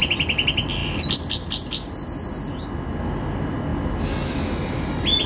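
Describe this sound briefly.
Green domestic canary singing.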